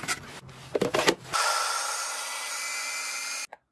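A few knife chops through green pepper onto a plastic cutting board. Then a mini garlic chopper's small motor whirs steadily for about two seconds, mincing garlic cloves, and cuts off abruptly.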